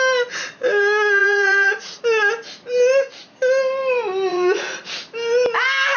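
Exaggerated, theatrical crying in a high falsetto voice: long drawn-out wails broken by gasping inhales. Near the end it cuts to a loud, drawn-out laugh.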